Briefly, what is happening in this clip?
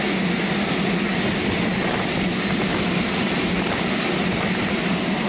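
Freight train of tank wagons, hauled by a Siemens Vectron locomotive, rolling past with a steady rumble and clatter of wheels on rail.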